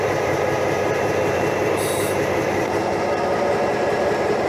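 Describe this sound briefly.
Steady noise of a diesel locomotive running, heard inside its cab.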